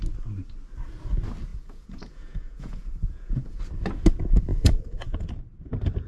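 Footsteps on wooden decking with knocks and rubbing from a handheld camera, irregular, the loudest knocks about four to five seconds in, over a low rumble of handling noise.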